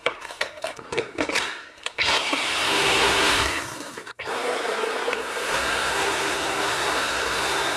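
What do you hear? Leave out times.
Cardboard packaging being handled.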